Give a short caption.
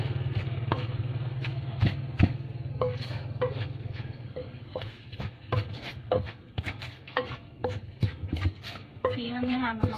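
Wooden pestle pounding shredded green papaya salad in a clay mortar.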